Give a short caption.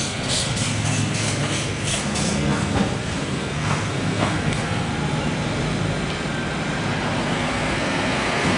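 Steady background of indistinct voices over a low rumble of traffic.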